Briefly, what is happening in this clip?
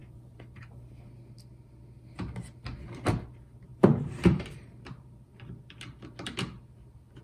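Scattered light clicks and taps as a bit is taken from a precision screwdriver kit and small Torx screws are driven into the plastic housing of a Ford EATC climate-control module, with the plastic module knocked and handled on the table.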